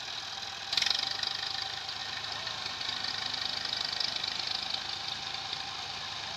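Massey Ferguson 135 tractor's diesel engine running under a heavy load, pulling a towering stack of grain sacks. About half a second in it suddenly gets louder and stays louder for about four seconds, then settles back to a steady run.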